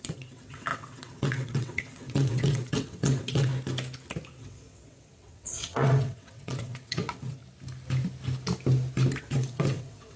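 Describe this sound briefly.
Wooden spoon stirring a homemade detergent mixture in a plastic tub.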